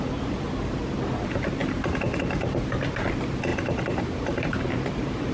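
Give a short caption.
Typing on a Realforce R2 keyboard with Topre electrostatic capacitive switches.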